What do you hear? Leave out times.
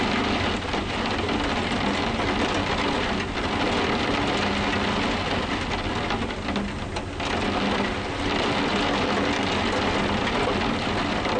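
Steady rain falling on windows, swelling heavier now and then.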